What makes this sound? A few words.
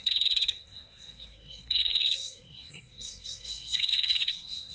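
songbird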